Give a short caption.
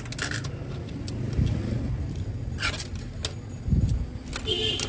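Clicks, taps and light clinks of disassembled smartphone parts (frame, glass back cover, small circuit board) being handled and set down on a wooden table, over a steady low rumble.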